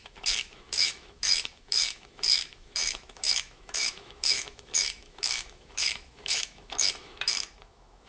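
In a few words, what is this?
ratchet wrench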